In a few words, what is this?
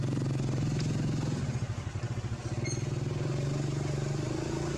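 engine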